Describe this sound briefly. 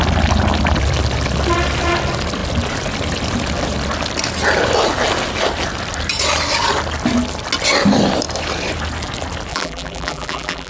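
Fish curry gravy simmering in a metal karai over a wood fire.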